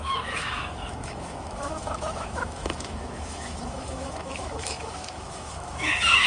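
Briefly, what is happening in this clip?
Backyard chickens calling as they peck at food.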